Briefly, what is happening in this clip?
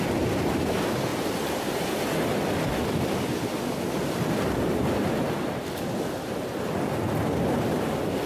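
Ocean surf breaking on a sandy beach.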